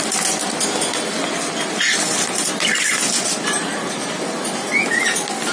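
Cockatiels bathing in a shallow plastic tray of water: irregular splashes and wing-flutters as they dip and shake, with a brief chirp about four and a half seconds in.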